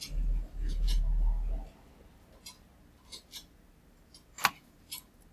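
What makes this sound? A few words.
computer keyboard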